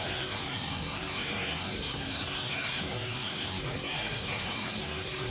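White-bellied sea eagle chicks giving four short, high-pitched, falling chirps, the begging calls of eaglets being fed by a parent, over steady background hiss.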